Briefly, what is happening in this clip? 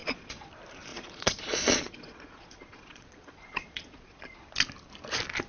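Biting into and chewing a grilled Hungarian sausage and a thick slice of Spam, with many small wet mouth clicks.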